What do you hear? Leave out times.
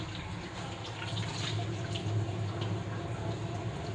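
Kitchen tap running into a sink while dishes are washed by hand, with a steady low hum underneath and a few sharp clinks of dishes knocking together, three of them louder.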